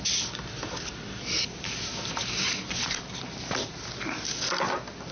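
Paper being handled and cut: irregular crisp rustles and snips, with a faint low room hum underneath.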